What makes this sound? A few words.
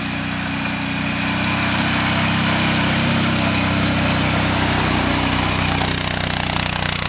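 ATV engine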